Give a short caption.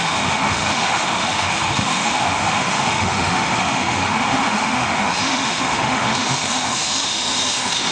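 A motor-driven lathe running steadily while a hand chisel scrapes into the spinning wooden spindle.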